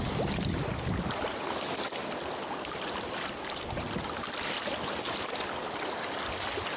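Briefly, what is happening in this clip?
Choppy sea water splashing and rushing against the hull of a sea kayak as it paddles through rough water.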